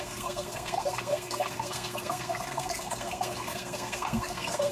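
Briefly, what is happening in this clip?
Water trickling and bubbling steadily in a home aquarium, the sound of its water circulation, over a constant low hum.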